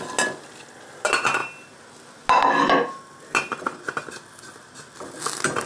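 A stainless steel saucepan and its metal lid clink and knock several times, the loudest clatter a little past halfway. It happens as a plate of paste-covered cork-ball pop-ups is tipped into the boiling pan and the lid is set back on.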